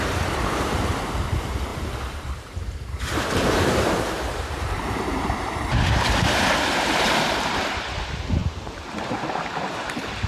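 Small waves washing onto a sandy beach, with wind buffeting the microphone. The sound changes abruptly twice.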